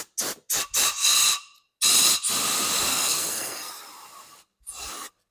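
Compressed-air blow gun hissing in several short blasts, then one longer blast that fades out, and a last short one, blowing out a freshly reamed Ford Model T spindle bushing.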